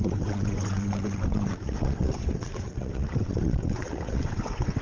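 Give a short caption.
Wind buffeting the microphone and choppy waves splashing around a kayak, with irregular low thumps and rushes.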